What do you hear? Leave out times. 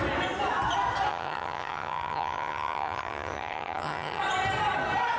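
Basketball dribbled on a hardwood gym floor during play, with the voices of players and spectators calling out throughout, echoing in the large gym.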